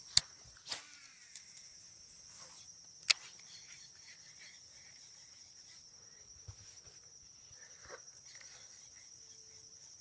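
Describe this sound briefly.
Crickets in a steady, high, shrill chorus.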